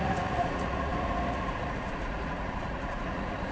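Mercedes-Benz Citaro C2 city bus engine idling steadily while the bus stands still.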